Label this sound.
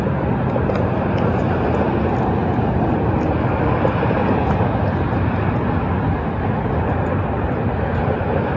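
engine noise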